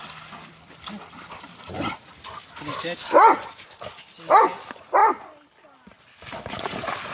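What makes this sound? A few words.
dog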